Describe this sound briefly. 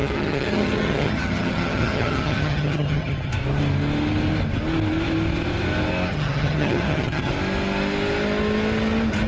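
Ford Escort Mk2's 2.0-litre Pinto four-cylinder engine heard from inside the cabin, revving hard. Its pitch climbs and falls back again and again as the driver changes gear and lifts for corners.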